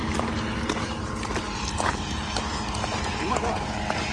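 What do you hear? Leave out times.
Footsteps crunching on dry, gravelly dirt over a steady low hum, with a few faint voices.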